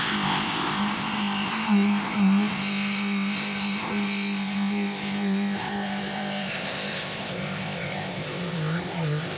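Hot farm tractor's diesel engine running hard under full load pulling the sled, a loud steady drone. Its pitch drops a little past halfway and wavers up and down, then it falls off sharply at the very end.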